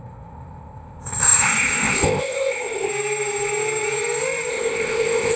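FPV racing quadcopter's brushless motors spinning up from rest for take-off: a sudden start about a second in, a fast rising whine, then a steady high whine that wavers a little in pitch as it flies.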